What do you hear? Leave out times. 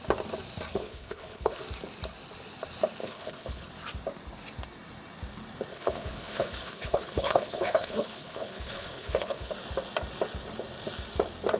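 Sliced onions, garlic and ginger sizzling in oil in a frying pan, stirred with a plastic slotted spatula that scrapes and taps against the pan at irregular moments.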